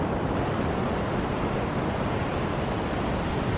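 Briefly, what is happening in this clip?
Ocean surf at the shoreline: waves breaking and foam washing up the sand right at the microphone.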